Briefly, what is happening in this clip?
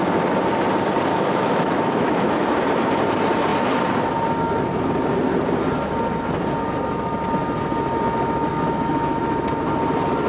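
Helicopter running on the ground at idle: a steady loud rush of engine and rotor with a thin constant whine.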